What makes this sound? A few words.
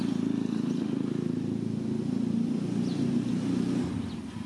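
engine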